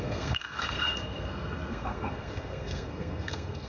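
A BBCOR alloy-barrel baseball bat hitting a baseball about half a second in: one sharp crack with a short, high ring that fades quickly, over steady outdoor background noise.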